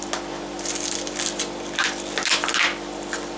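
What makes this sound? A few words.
plastic wrap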